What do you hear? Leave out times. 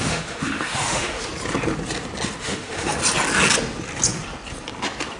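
Irregular rubbing and scraping as the heavy rubber gloves of a vapor blasting cabinet handle the blast gun and hoses.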